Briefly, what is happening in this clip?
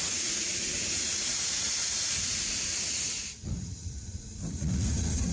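Steam locomotive pulling away with its cylinder drain cocks open.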